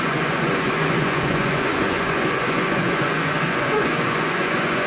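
Steady hum and hiss of compressed-air spray painting: an air compressor running while a paint spray gun sprays.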